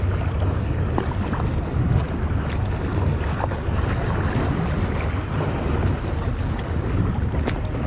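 Steady wind buffeting the microphone over choppy water lapping and splashing close around a person wading, with a few faint ticks.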